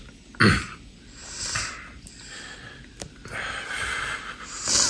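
A man sniffing and breathing audibly through his nose while choked up with emotion, with a sharp sniff a little under a second in and a longer breath near the end.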